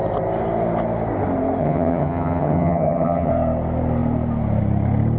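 ATV engine revving as the quad ploughs through shallow water, with splashing spray. The engine pitch drops and climbs again about one and a half seconds in, and once more near the end.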